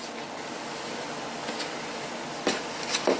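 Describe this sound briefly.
A knit fabric binding strip is pulled off its roll and slid across a plastic cutting mat.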